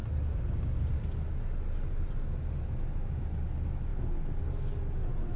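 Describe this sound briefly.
Front-lift rubbish truck's diesel engine running, heard from inside the cab as a steady deep rumble with a few clicks.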